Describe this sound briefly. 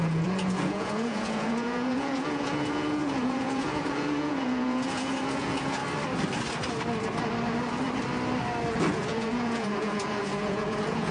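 Rally car engine heard from inside the cockpit at stage speed.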